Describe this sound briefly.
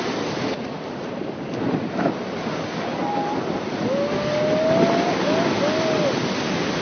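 Heavy ocean surf: large waves breaking and churning in a steady loud rush.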